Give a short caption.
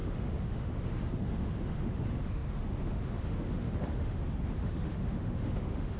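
Steady wind noise buffeting the microphone of a camera on a moving car, over a low, even rumble of the car driving along the road.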